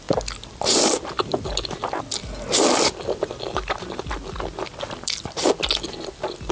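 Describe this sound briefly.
Close-up eating sounds.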